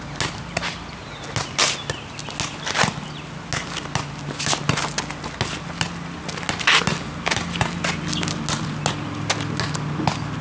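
Small rubber playground ball bouncing on a concrete driveway and being slapped back by hand: a string of sharp, irregular knocks about twice a second, mixed with sneakers shuffling on the concrete.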